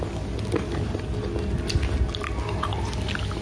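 Someone chewing food close to the microphone, with faint scattered clicks and crackles and one sharp click near the end.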